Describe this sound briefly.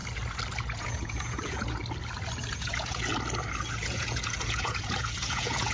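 Garden hose running water into a plastic kiddie pool with a steady trickling, broken by occasional sharp splashes as a dog paws and bites at the water jet.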